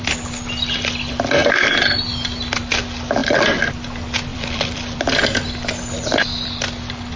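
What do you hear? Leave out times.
Small birds chirping on and off.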